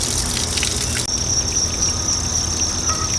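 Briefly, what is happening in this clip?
Outdoor ambience of insects chirring steadily in a high, even band.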